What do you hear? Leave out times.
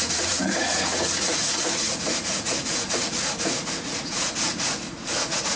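A stain rag rubbing Minwax wood stain into birch plywood, a steady rhythmic swishing of quick back-and-forth strokes. The stain is being worked in as a thin coat.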